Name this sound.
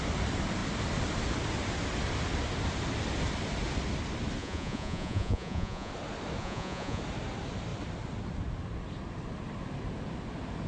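rushing noise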